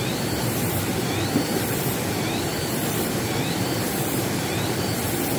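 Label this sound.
forest ambience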